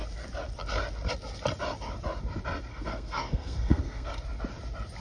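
Dog panting after vigorous play, a quick run of short breaths.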